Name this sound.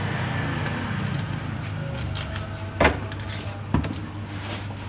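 knock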